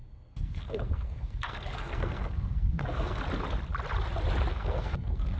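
Loud, gusty wind-and-water noise, rumbling heavily at the low end, cutting in abruptly about half a second in.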